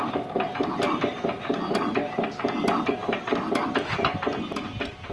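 Small single-cylinder diesel engine of a tubewell pump running just after being started, with a rapid, uneven knocking.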